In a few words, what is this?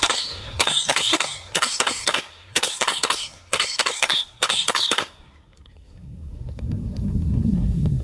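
gunshots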